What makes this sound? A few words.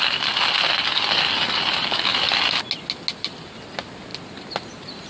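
coffee grinder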